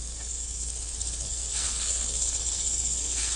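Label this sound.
sword cutting paper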